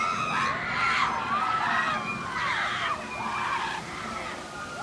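Many riders screaming together on a Huss Giant Top Spin ride as the gondola swings them upside down, a mass of overlapping shrieks that rise and fall, easing a little near the end.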